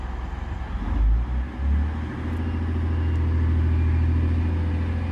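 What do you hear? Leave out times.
Class 185 diesel multiple unit's engines running at a station platform.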